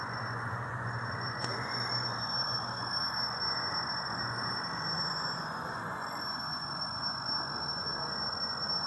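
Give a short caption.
Steady air hiss with a thin, high-pitched whine held throughout, from a railroad end-of-train device on the last car's coupler with its brake-pipe hose connected.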